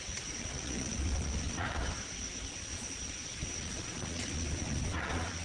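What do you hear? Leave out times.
Steady high-pitched insect drone.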